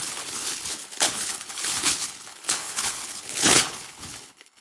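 Crinkling of a thin clear plastic bag as a bandana is pulled out of its packaging, coming in about five loud rustling bursts that fade and stop near the end.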